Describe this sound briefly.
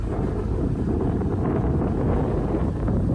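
A vehicle engine running steadily, with wind rushing on the microphone as it moves.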